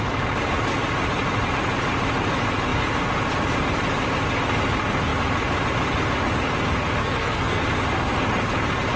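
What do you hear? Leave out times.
Steady running of vehicle engines as a Toyota Highlander backs slowly up the upper deck of a car-hauler trailer, over the hauler truck's own running engine.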